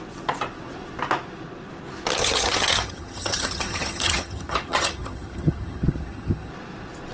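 A deck of oracle cards shuffled by hand: a few soft card snaps, then a loud riffle about two and a half seconds in, followed by smaller flicks. Near the end there are three low thumps.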